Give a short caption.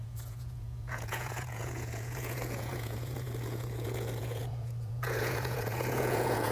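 Notched steel trowel scraping as it spreads self-leveling epoxy over concrete.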